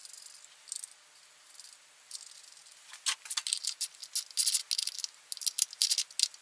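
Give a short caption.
Metal clinks and taps as a water pump and its pulley are fitted by hand to an engine.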